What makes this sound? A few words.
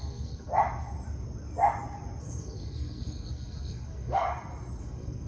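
dog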